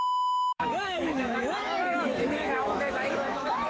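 A steady test-tone beep, played with TV colour bars as an edit transition, lasting under a second and cutting off sharply. After it comes a dense crowd of many voices chattering at once.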